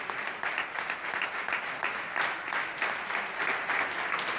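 Light applause: scattered individual hand claps, thinning out near the end.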